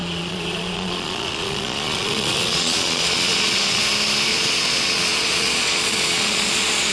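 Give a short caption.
Turbocharged diesel engine of a John Deere limited pro stock pulling tractor running flat out under the load of the pulling sled, with a high turbo whistle over it and the engine speed wavering up and down.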